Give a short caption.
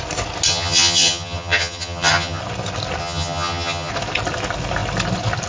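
Ginger chicken and vegetables cooking in a stainless steel pot, sizzling steadily, with scattered sharp pops and clicks, several coming in quick runs.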